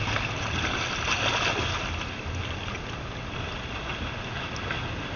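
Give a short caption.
Pool water splashing as a butterfly swimmer comes into the wall and turns.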